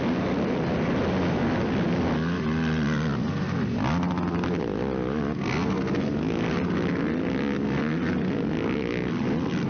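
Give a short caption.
A pack of racing ATVs (quads) running hard together, many engines at once. Their engine notes rise and fall as riders accelerate, shift and pass close.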